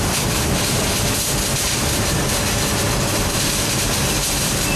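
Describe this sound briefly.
Continuous welding-shop noise: a steady loud hiss and crackle with a faint constant whine running through it.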